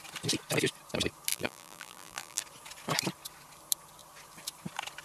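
Irregular light clicks and knocks of a printed circuit board and small black plastic instrument case being handled and fitted together, a few taps in the first second and a half and another cluster about three seconds in.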